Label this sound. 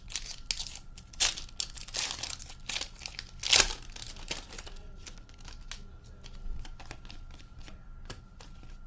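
card pack wrapper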